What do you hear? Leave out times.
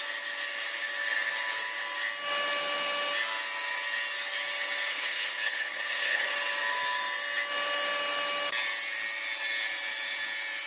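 Table saw running, its circular blade ripping lengthwise through a thick wooden beam.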